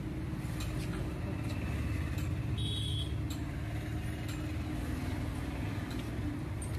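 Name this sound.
traffic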